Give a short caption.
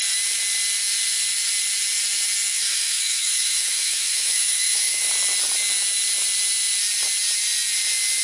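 Homemade scroll saw running steadily as its blade saws through wood, a high mechanical whine that jumps slightly in pitch a few times.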